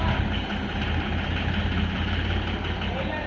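A farm tractor's diesel engine runs steadily at idle, a low even rumble, with a steady hiss higher up.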